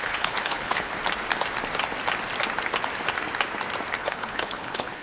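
An audience applauding: a steady, dense patter of many hands clapping.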